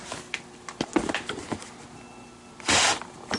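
Leather lace being drawn through the lace holes of a baseball glove with a lacing needle. A few light clicks and taps come first, then two longer rustling pulls about two and a half seconds in.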